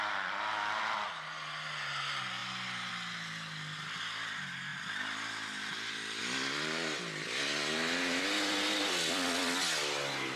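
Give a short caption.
Dirt bike engine revving up and down repeatedly as the bike is ridden around a field.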